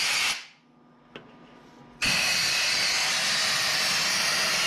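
Compressed-air blow gun hissing as it blows dirt out of a tractor's radiator. One blast cuts off about half a second in; after a short pause with a faint click, a second, long steady blast starts a little after two seconds.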